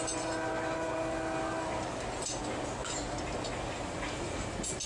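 A train horn sounding a steady chord, heard from inside a passenger car, cutting off about two seconds in. Under it the car's steady running rumble, with a few sharp clicks and knocks after the horn stops.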